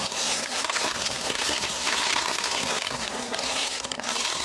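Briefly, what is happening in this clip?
Vacuum cleaner running with a steady motor hum, under dense crunching and crackling as dirt is sucked up from a rug.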